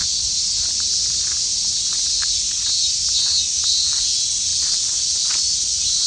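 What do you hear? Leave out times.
A steady, shrill insect drone, with irregular footsteps going on through it.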